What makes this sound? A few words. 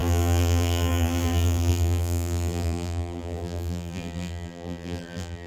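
passing train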